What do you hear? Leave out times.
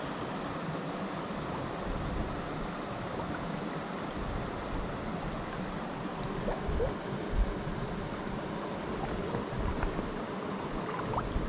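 Small mountain creek flowing steadily over rocks.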